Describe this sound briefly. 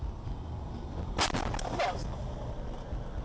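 Steady road and engine noise heard from inside a moving car.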